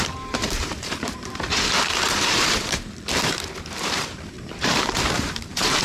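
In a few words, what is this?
rustling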